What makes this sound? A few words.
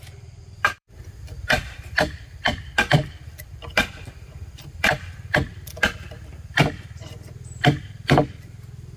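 woodworking tool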